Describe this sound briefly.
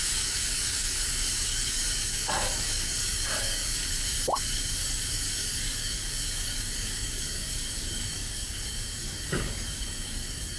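Parked Seibu 101-series electric train's onboard equipment humming and hissing, slowly fading as its power is switched off. A few short rising chirps cut through it.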